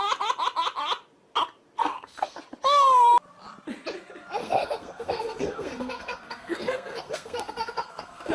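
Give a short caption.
Babies laughing, one clip after another, in repeated bursts of high-pitched laughter. Abrupt cuts break it, with brief silent gaps between clips.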